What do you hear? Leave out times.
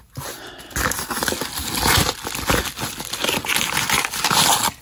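A padded mailer envelope being handled and unpacked, its paper rustling irregularly, with stacks of plastic top-loader card holders set down on a table in a few short knocks.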